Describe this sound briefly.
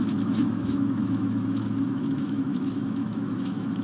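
Footsteps crunching on a gravel path strewn with dry fallen leaves, in an irregular stream of crackles, under a steady low hum.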